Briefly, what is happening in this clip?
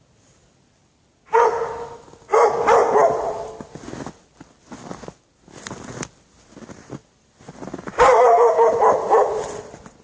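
A dog barking in short bouts of a few barks each.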